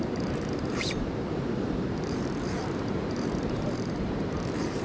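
Steady rush of river current and wind on the microphone, with a few short, sharp high zips near the start and about a second in.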